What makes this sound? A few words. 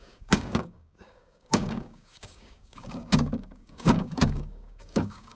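thumps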